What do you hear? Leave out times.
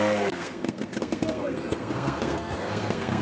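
Trial motorcycle engine revved in a quick blip.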